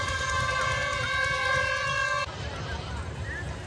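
A steady horn-like tone with several overtones, held without change and cut off sharply about two and a half seconds in, over a low rumble; after it, crowd voices and fairground noise.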